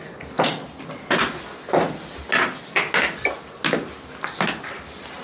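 Footsteps on a hard floor at an even walking pace, about one sharp step every two-thirds of a second.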